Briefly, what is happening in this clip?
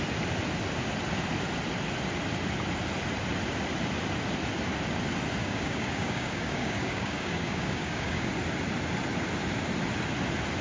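Muddy stream in spate after heavy rain, rushing and churning over rocks: a steady, loud rush of water.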